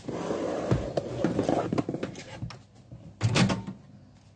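Kitchen clatter: forks scraping and tapping in a plastic mixing jug and dishes being handled, with a few sharp knocks and a louder thud about three seconds in.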